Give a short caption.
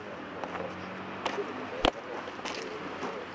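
Indistinct voices in the background, with scattered sharp clicks and knocks.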